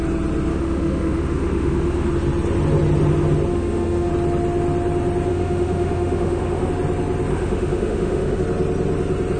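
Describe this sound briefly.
LG front-loading washing machine spinning its drum with a slightly unbalanced load. A steady motor whine rises slowly in pitch as the spin speeds up, over a constant low rumble.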